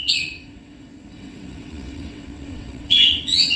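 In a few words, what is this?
songbird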